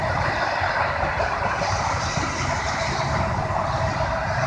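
EN57 electric multiple unit running away down the line, a steady rumble and hiss.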